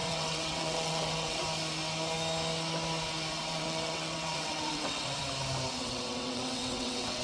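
A steady engine or motor drone with a low hum and hiss, its pitch dropping a little about four and a half seconds in.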